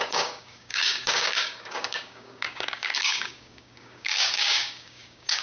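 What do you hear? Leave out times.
Slide of a Taurus G3C 9mm pistol being racked by hand again and again, chambering and ejecting live rounds.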